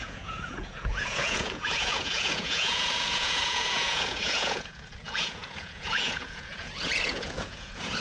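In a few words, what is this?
RC car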